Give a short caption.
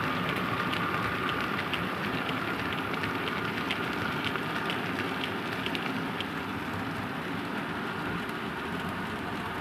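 00 gauge model trains running on the layout track: a steady hum with rapid clicking from the wheels.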